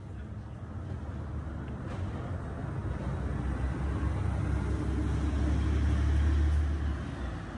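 A motor vehicle passing close by, its noise and low rumble building over several seconds to a peak and then dropping away near the end.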